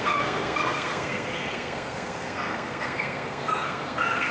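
Wild birds singing faintly: a string of short whistled notes, with a longer held note near the end.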